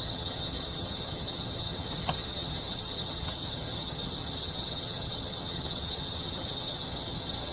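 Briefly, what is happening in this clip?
Night insect chorus: crickets and other singing insects trilling steadily at a high pitch.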